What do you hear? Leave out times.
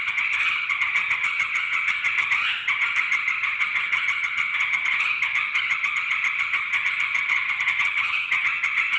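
Yellow-vented bulbul (trucukan) giving its noisy, agitated chatter: a fast, dense and unbroken run of calls with hardly a pause. This excited calling is used to provoke other bulbuls into answering.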